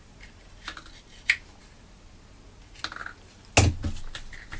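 Small scissors snipping through heat shrink tubing, a few light clicks, then louder thumps and knocks on the workbench as tools are handled and set down.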